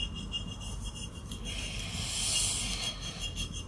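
Fingertips rubbing the damp paper backing off an image transfer on a painted glass bottle, a faint scratchy rubbing that grows a little stronger about two seconds in.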